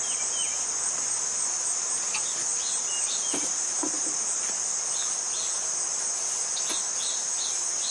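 Steady high-pitched chorus of insects, with a few light knocks about three and a half, four and seven seconds in.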